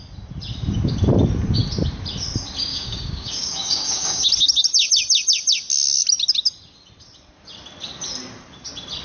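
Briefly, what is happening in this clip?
Grey-headed goldfinch singing.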